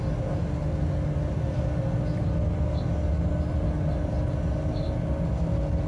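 Freight train running at steady speed, heard from the locomotive cab: a continuous low rumble of the wheels on the rails with a steady hum over it, and faint short ticks every second or two.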